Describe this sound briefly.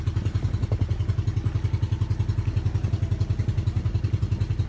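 Engine of a motorized outrigger boat (bangka) running at a steady speed, a fast even putter.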